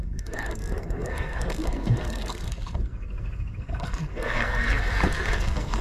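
A hooked slot-size red drum splashing at the surface close to the bank while it is reeled in, with a spinning reel ticking faintly as it is cranked.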